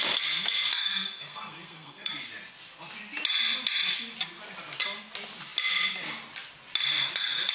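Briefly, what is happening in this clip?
Metal spoons clinking and scraping against plastic bowls, with sharp knocks at irregular intervals, several of them ringing briefly.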